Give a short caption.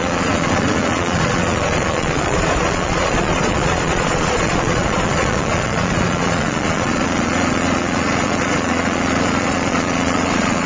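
Vijay Villiers Mk12 single-cylinder air-cooled engine catching and running steadily.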